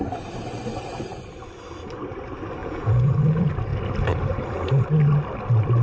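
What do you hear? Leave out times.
Scuba breathing underwater: a continuous muffled rumble and gurgle of regulator exhaust bubbles.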